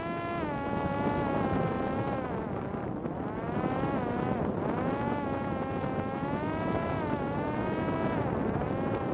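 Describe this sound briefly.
Parrot Disco drone's electric pusher motor and propeller in flight: a buzzing whine whose pitch keeps rising and falling as the throttle changes, over steady wind rush.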